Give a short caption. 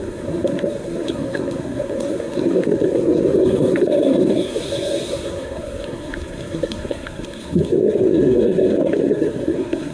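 Scuba diver breathing through a regulator underwater.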